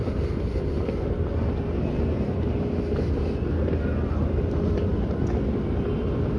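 Airport terminal concourse ambience: a steady low rumble with a faint steady hum through it and a few light clicks.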